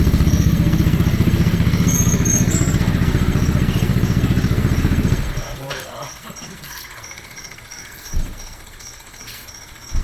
in convenience store, traffic sound, heavy motorcycle enthusiasts gather here to chat and take a break, Insect beeps, Binaural recordings, Sony PCM D100+ Soundman OKM II
Nanzhuang Township, Miaoli County, Taiwan, 1 November 2017, 22:00